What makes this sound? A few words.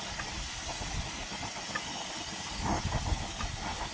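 torch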